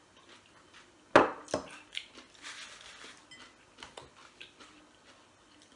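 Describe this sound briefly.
Close-up eating sounds: chewing with small clicks and clinks of glass dishes and cutlery.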